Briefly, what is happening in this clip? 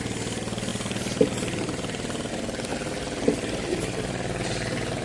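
An engine running steadily at a low, even speed.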